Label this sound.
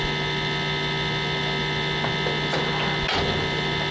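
electrical hum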